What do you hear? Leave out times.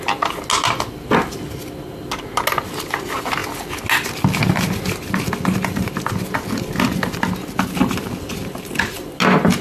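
Irregular clicks and taps of a cordless-drill battery pack's plastic case being turned over and handled in gloved hands, with a few louder knocks and some rustling.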